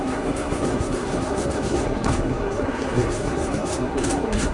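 Toothbrush scrubbing rust off a Commodore 128 RF modulator circuit board: quick, scratchy back-and-forth brushing strokes, several a second, with a single sharp click a little over two seconds in.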